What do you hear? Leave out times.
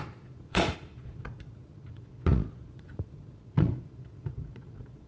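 Irregular clicks and knocks from the hard plastic case of a Fluke 279 FC multimeter being pressed and handled on a table and turned over.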